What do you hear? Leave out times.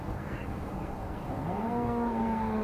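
Small brushed electric motor, salvaged from a hair dryer, driving a radio-controlled toy boat with a faint steady whine.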